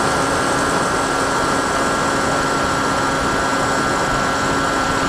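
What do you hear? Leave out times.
Sky Cruiser 2400 RC model plane's motor and propeller running at a steady pitch through the flight, recorded from the onboard camera, over a steady rush of air noise.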